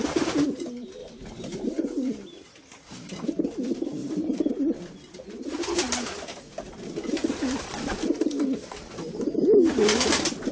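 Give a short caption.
A pigeon cooing over and over in low phrases, with a few short bursts of noise in between.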